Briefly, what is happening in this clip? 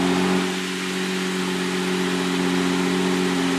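Lamborghini Murciélago LP670-4 SV's V12 engine idling steadily through its exhaust.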